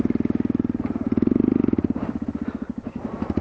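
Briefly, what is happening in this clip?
Dirt bike engine running at low speed on a rough trail, its throttle opened and eased off several times, so the steady pulsing rises and falls in level.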